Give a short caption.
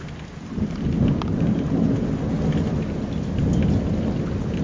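Steady rain falling during a thunderstorm.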